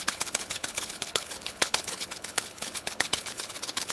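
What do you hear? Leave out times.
Thin plastic disposable gloves crinkling and raw minced meat squishing as hands knead and shape hamburg steak patties in a glass bowl.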